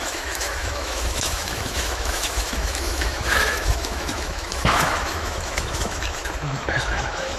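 Macaques picking strawberries out of a plastic basin: scattered light clicks and rustles over a low steady rumble, with a couple of brief faint calls.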